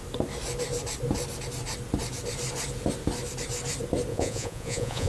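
Marker pen writing on a whiteboard: faint scratching strokes of the tip with several light ticks.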